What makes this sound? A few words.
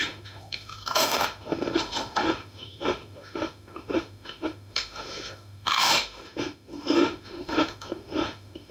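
chewing food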